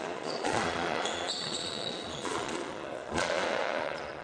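Squash rally: the ball knocks sharply off racket, walls and floor three times, a second or so apart. Shoes squeak high on the wooden court floor about a second in.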